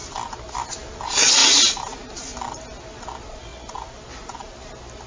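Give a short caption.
Clicking at a computer.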